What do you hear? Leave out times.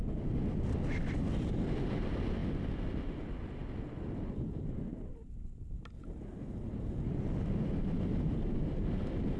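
Airflow buffeting an action camera's microphone in paraglider flight: a loud, gusting low rumble that rises and falls, easing briefly a few times.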